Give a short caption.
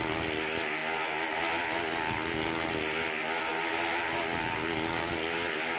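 Motorcycle engine running hard as it circles the wall of a wall-of-death drum, its note wavering up and down continuously.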